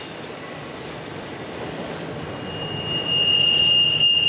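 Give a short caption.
Double-stack container train's well cars rolling past with a steady rumble.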